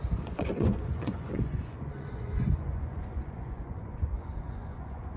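Rear swing gate of a Ford Bronco being unlatched and swung open: a sharp clunk of the latch about a second in, a few lighter knocks over the next two seconds, then only a low steady background.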